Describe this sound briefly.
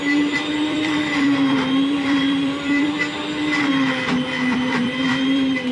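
Electric mixer grinder with a steel jar grinding soaked chickpeas, herbs and spices into falafel paste.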